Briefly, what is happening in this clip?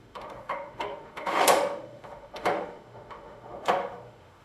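Hand-held gas torch hissing as it heats an aluminium steering-rack housing so a bearing can be dropped in.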